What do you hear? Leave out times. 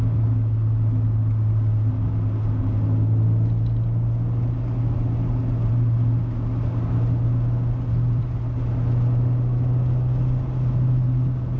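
Honda Civic EG5's D16Z6 1.6-litre SOHC VTEC four-cylinder engine running through a Sportex exhaust while driving.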